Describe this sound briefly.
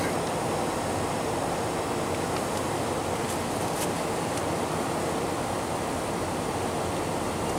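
Road noise heard inside a moving car's cabin on a snow-covered road.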